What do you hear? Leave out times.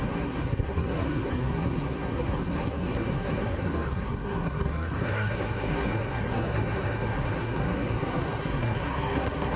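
Racing vehicle's engine heard onboard at speed, its pitch rising through several accelerations and breaking off at each shift or lift, over a steady rush of wind and road noise.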